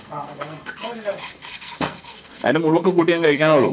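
Steel plates, bowls and spoons clinking and scraping on a table as people eat, with faint voices behind. A man's voice comes in loudly in the last second and a bit.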